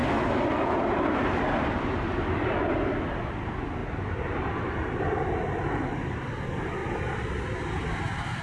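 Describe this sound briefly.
Boeing 777's twin jet engines at takeoff power as the airliner climbs away.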